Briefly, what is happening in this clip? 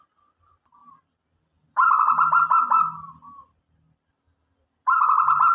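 Local Indonesian zebra dove (perkutut) cooing.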